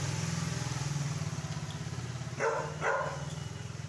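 Small motorcycle engine idling steadily, a low, fast putter, with two short, louder sounds over it about two and a half seconds in.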